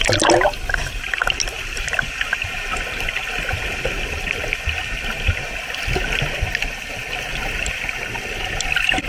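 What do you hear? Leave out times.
Water splashing as a handheld camera plunges under the surface.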